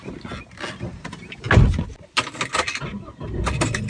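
Car door shut once with a heavy thud about halfway through, amid small clicks and knocks of a camera being handled inside the car.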